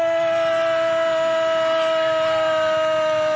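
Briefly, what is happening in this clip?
A football TV commentator's drawn-out goal cry, "gooool", from a single voice: a falling call.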